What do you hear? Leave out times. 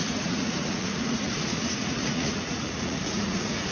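Freight wagons, flat wagons and tank wagons, rolling past on the rails, their wheel noise thinning out as the train draws away.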